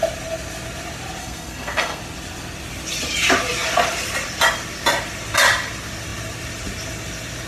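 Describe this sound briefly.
Kitchen handling noises off to the side.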